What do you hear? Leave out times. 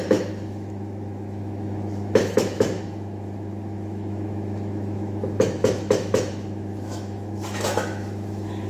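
A wooden spoon and a spatula knocking and scraping against a frying pan in a few short clusters of clinks, over a steady low machine hum.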